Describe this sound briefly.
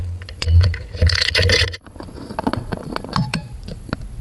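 Metal hand tools clicking and rattling.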